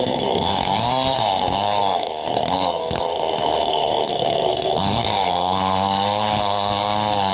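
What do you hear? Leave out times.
Two-stroke chainsaw ripping a log lengthwise into planks, running under load throughout. Its engine pitch keeps dipping and rising as the chain bites into the wood.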